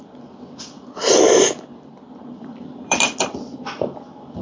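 A person slurping coffee to taste it during cupping: one loud, hissy slurp about half a second long, about a second in. A few light clicks follow.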